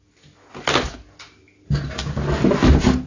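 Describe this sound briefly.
Rummaging in a cardboard shipping box: irregular rustling of packing and cardboard, with short knocks and thuds as items are lifted out and set down.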